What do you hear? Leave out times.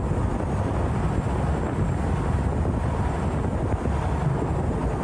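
Canal passenger boat's engine running with a loud, steady low drone.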